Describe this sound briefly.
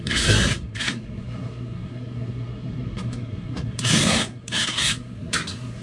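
Cordless screwdriver running in several short bursts, backing screws out of an air handler's sheet-metal access panel. Under it runs the steady hum of the air handler's blower, which keeps running.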